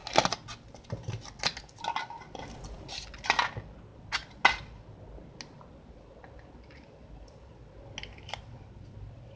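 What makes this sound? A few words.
foil wrapper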